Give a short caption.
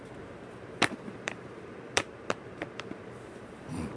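About a dozen sharp knocks and clicks at irregular intervals over a steady background hiss.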